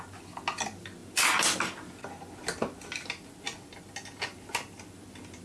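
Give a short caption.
Small metal parts clicking and clinking at irregular intervals as a hex key and screws are worked to fit a bracket onto a lathe bed.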